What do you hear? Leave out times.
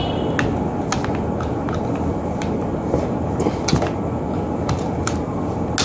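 Small screwdriver prying and scraping at the plastic top cover of a magnetic contactor, giving scattered light clicks and ticks.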